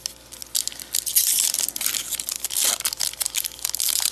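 A Pokémon trading-card booster pack's foil wrapper crinkling and tearing as it is ripped open by hand, in a quick, irregular run of sharp rustles that starts under a second in.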